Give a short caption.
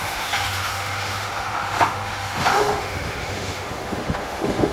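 SANY SY215C excavator's diesel engine running steadily under working load.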